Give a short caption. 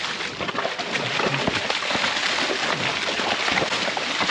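Wet mud sloshing and squelching without a break, as boots tramp through a deep, waterlogged pen.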